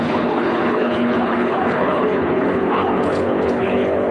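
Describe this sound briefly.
Two drag-racing muscle cars launching side by side at full throttle, the engine pitch climbing and dropping back at each gear change as they pull away down the strip.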